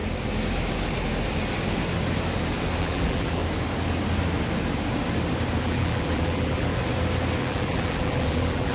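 A steady low rumble and hiss with a faint even hum, unchanging throughout: mechanical air noise such as a running fan.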